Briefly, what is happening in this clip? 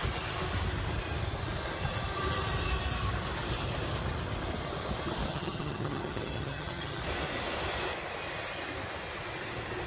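Intermodal freight train of double-stack container cars and trailer flatcars rolling past at close range: a steady rumble of steel wheels on rail, with faint high wheel squeal coming and going.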